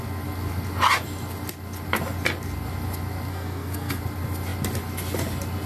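A steady low hum, with a few soft taps and clicks of hands working playdough on a plastic play table.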